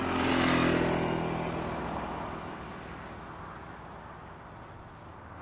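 A road vehicle passing close by, its engine and tyre noise loudest about half a second in and then fading away over the next few seconds.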